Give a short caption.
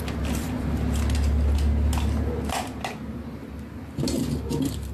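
Small craft tools and hard objects picked up and knocked together on a work table: a run of light clicks and clatters.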